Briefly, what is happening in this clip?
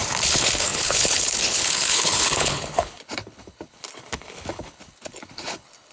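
Salt sprinkled by hand onto skewered cubes of raw lamb fat on a wooden tray.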